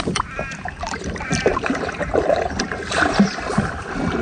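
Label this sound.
kayak paddle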